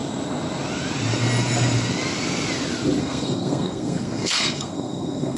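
Handheld gas torch flame burning with a steady rush. A short, sharp hiss about four and a half seconds in is the loudest sound.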